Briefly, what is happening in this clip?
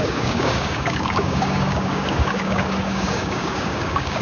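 Beach ambience.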